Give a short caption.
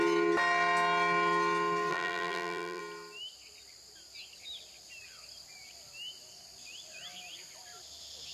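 Temple bells ringing loudly and without a break, struck over and over.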